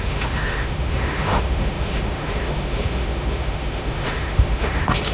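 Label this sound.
insect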